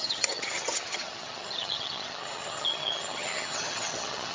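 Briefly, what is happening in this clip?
Small birds chirping and singing over the steadily rising rumble of an approaching freight locomotive and train.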